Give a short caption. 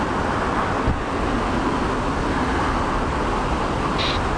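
Strong wind buffeting the microphone over the steady roar of an Airbus A320's jet engines as it comes in to land in a storm crosswind.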